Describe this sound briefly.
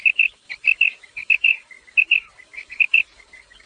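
Quail calling.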